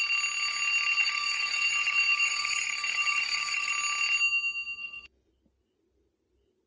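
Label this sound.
alarm clock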